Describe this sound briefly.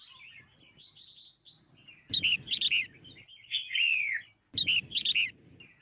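Female red-whiskered bulbul calling, the kind of recording played to excite male bulbuls.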